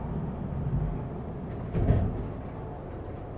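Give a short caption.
Toronto subway car running on the rails, heard from inside the car.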